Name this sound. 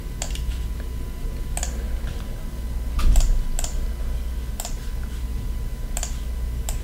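computer mouse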